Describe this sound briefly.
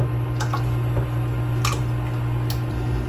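Induction cooktop running with a steady low hum, under spatula scraping and squishing of thick tomato sauce and a few sharp clinks of utensils on the pot.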